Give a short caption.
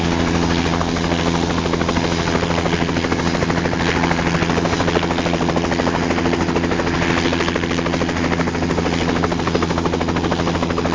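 Bell 206 JetRanger helicopter running with its two-bladed main rotor turning: a steady rotor beat under a high turbine whine that edges up in pitch.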